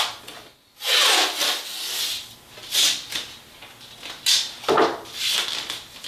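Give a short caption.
Green painter's tape being pulled off its roll in a series of separate ripping strips.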